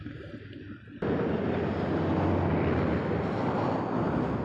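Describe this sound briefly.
Vehicle engine and road noise with wind on the microphone.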